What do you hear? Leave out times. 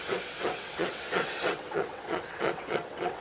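Two steam locomotives double-heading a passenger train and working hard, their exhaust beats growing louder and thicker as the train draws nearer.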